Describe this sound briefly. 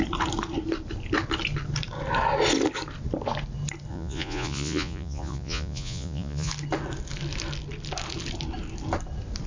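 Close-miked eating sounds: a person slurping hot stew broth from a spoon and chewing wet, crunchy food with a constant quick smacking and crackle.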